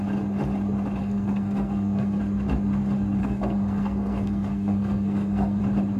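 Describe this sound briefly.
Midea front-loading washing machine turning its drum during the rinse: a click.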